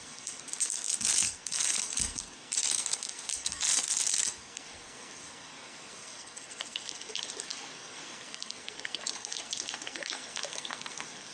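Plastic wrapping crinkling and rustling loudly in irregular bursts for about five seconds, then faint light clicks of cutlery at the plate and one soft thump about eleven and a half seconds in.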